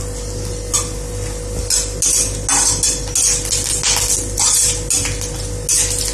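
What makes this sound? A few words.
spatula in wok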